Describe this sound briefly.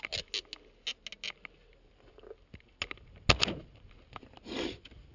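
Handling noise in a car boot.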